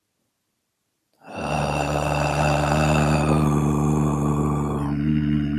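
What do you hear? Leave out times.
A man takes a deep breath in.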